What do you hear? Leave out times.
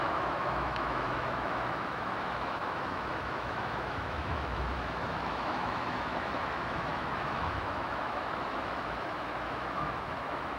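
Steady outdoor roar of road traffic and wind.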